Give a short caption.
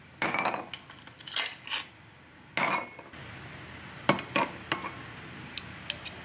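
A drink poured from a glass jar over ice into a glass, among sharp clinks of glass and dishes. The clinks are scattered.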